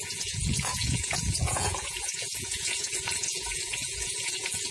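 Mutton and masala sizzling steadily in a brass pot, with a few sharp knocks of a metal spoon against the pot, the loudest right at the start.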